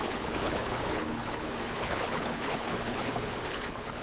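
White water rushing over rocks in a river rapid: a steady, even noise.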